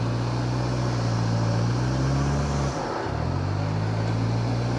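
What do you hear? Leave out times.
A vehicle engine running steadily.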